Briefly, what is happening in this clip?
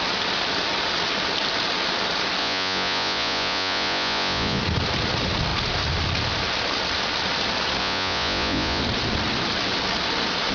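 Heavy thunderstorm rain pouring down, a dense steady hiss.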